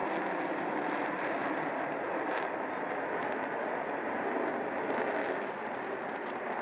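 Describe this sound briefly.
Four Blue Angels F/A-18 Hornet jets flying over in formation.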